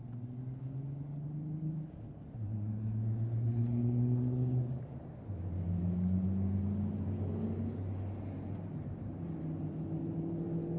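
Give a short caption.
A road vehicle's engine accelerating. Its pitch climbs, drops back at each gear change and climbs again, through about four gears.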